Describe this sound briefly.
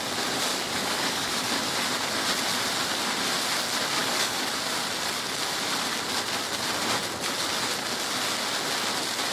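Heavy downpour, a loud steady rush of rain.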